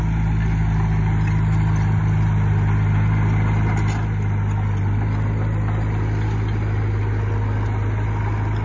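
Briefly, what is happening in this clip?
Heavy diesel engine of earthmoving machinery running steadily.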